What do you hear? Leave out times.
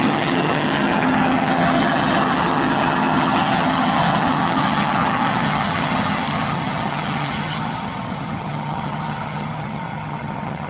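Airbus A320's twin CFM56-5 turbofan engines at takeoff thrust.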